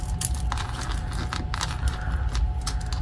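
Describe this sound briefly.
Light, irregular clicks and tinkles of a fine metal chain necklace being picked at with a pointed wooden stick to work loose a tight knot.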